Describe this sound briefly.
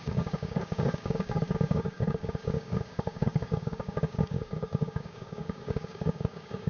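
World Class "It's a Girl" consumer fountain firework burning, spraying sparks and stars: a steady rough rushing sound thick with rapid, irregular pops and crackles.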